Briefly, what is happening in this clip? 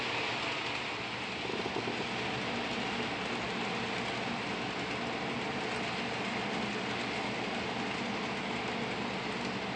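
HO scale Athearn Blue Box GP40 model locomotive's motor and the freight cars' wheels running on the track.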